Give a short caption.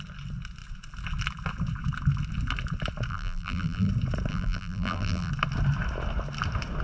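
Underwater ambience: a constant low rumble of moving water with scattered clicks and crackles, and a faint steady hum higher up.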